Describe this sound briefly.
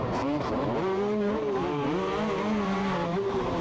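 Two-stroke motocross bike engine, heard from on the bike itself, revving hard and repeatedly rising and falling in pitch as it accelerates, shifts and backs off through the corners of a race.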